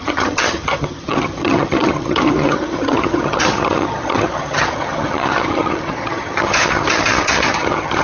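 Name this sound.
marble run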